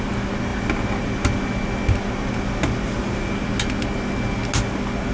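Scattered sharp plastic clicks and ticks as a small flathead screwdriver pries an Acer Aspire One 532h netbook keyboard out from under its retaining tabs, the loudest click about four and a half seconds in. A steady low hum runs underneath.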